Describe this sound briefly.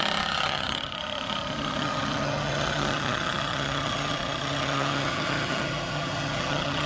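Diesel construction machinery running.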